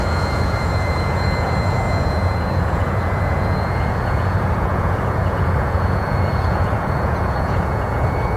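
Radio-controlled P-51 Mustang model airplane flying a high-speed pass, its motor and propeller giving a thin, steady high whine over a constant rush of noise. The whine drops slightly in pitch at the start as the plane passes and moves away.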